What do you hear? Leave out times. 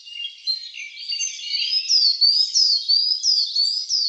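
Small songbirds singing.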